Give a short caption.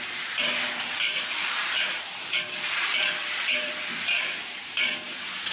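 Chicken wings, potato and carrot sizzling in a wok, stir-fried with a metal ladle.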